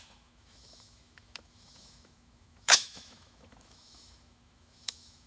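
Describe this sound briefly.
Metallic clicks of a magazine being seated in a 6.5 Creedmoor AR-10-type rifle.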